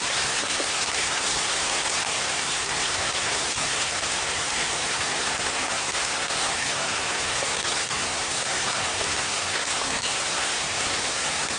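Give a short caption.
Steady rain falling on a surface: an even rushing sound with many sharp individual drop impacts ticking through it.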